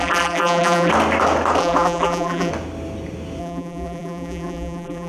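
Acoustic guitar strummed in an even rhythm, about three or four strokes a second, with its chords ringing. The playing fades out about two and a half seconds in, leaving a faint low hum.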